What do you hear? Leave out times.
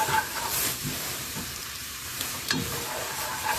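Soy-sauce seasoning bubbling and sizzling in a hot pan as it boils, while a spatula stirs it, with repeated scraping strokes against the pan.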